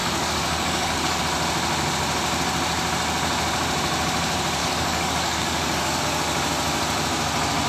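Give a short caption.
Vertical poultry-feed mixing machine running steadily.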